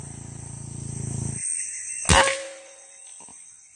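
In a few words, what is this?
air rifle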